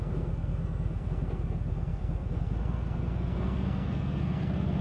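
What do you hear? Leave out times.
Harley-Davidson Panhead V-twin engine, its carburettor freshly adjusted, idling steadily.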